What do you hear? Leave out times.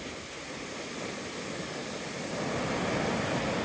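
Ocean surf breaking and foamy wash running up a sandy beach.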